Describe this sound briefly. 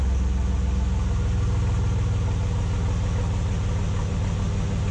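Chevy S10 pickup's engine running loud and straight-piped, with the muffler cut off, heard at the open exhaust pipe.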